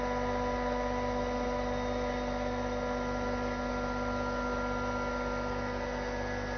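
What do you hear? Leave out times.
Bitzer HSN semi-hermetic screw compressor installation running steadily: a loud, constant hum with several steady whining tones on top that do not change in pitch.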